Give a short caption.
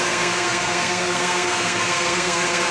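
Large camera-carrying multirotor drone hovering, its propellers giving a loud, steady hum with several pitches held level.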